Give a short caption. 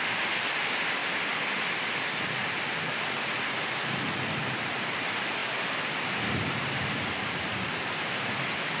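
Heavy typhoon rain pouring steadily on a road and roofs, a dense even hiss.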